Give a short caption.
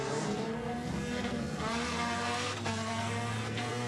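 Several demolition derby cars' engines running at once, each revving up and down over the others.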